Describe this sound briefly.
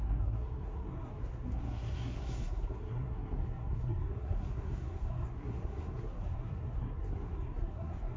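Steady low rumble of engine and road noise inside the cabin of a car driving along at road speed.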